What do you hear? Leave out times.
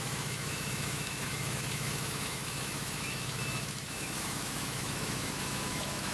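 Fire pump engines running steadily under load, feeding the hoses, over the hiss of water jets from the hose nozzles. The engine's tones change abruptly a few times.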